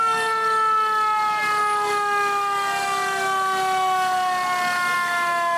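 Fire engine siren passing close by, one long wailing tone slowly falling in pitch.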